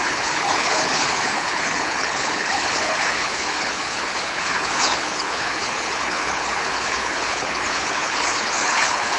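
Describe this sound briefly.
Distant, even rumble of a long freight train of tank cars rolling away down the line, slowly fading.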